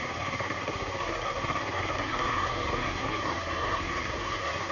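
Motorcycle engine running steadily with an even, fast pulse, heard close up from a camera mounted on the bike.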